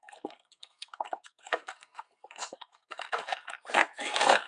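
Clear plastic retail box being handled and opened by hand: a run of crackling and clicking from the stiff plastic, loudest about four seconds in.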